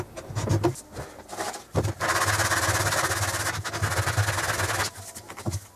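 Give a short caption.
Small objects being handled on a tabletop: scattered clicks and light knocks as a metal tin, a plastic lid and tools are picked up and set down.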